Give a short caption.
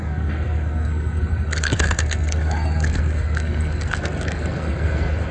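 A freshly landed small largemouth bass flopping on grass and being handled, heard as short rustles and clicks.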